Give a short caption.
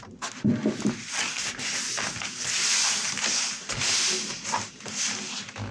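Paper handled on a journal page: rustling and sliding paper with scattered taps and knocks, and two longer stretches of fingers rubbing a glued-down photo flat onto the page.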